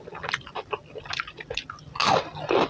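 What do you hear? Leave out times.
Close-miked eating: wet chewing and mouth noises.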